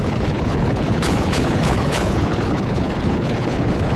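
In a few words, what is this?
deck gun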